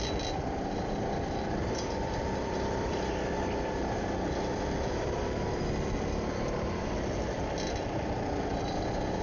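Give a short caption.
Go-kart engine heard from on board, running hard, its pitch dipping and rising again and again as the kart slows for corners and speeds up out of them, over a steady rumble and rush of air.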